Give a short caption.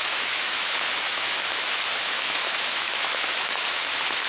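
Steady rain.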